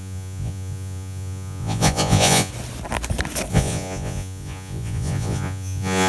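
Handling noise from the camera being picked up and moved: a few sharp clicks and knocks, the loudest about two and a half seconds in, another a second later, and a brief rustle near the end, over a low steady hum.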